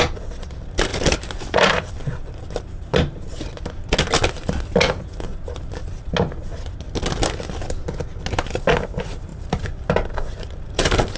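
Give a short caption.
Deck of tarot cards being shuffled by hand.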